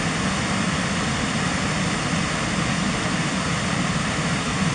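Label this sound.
river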